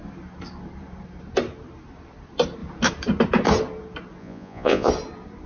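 Irregular light clicks and knocks of small hard objects, about ten, bunched in two clusters, a few with a brief ringing tail.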